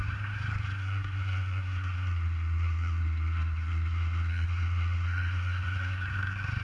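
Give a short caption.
Ducati 900 SS air-cooled L-twin engine running under way, heard from on the bike.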